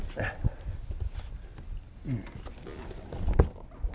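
Hollow knocks and bumps against a boat's hull and gunwale as a hooked bass is brought alongside, with one loudest thump about three and a half seconds in. A short 'mm' from a person in the middle.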